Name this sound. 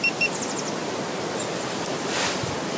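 action camera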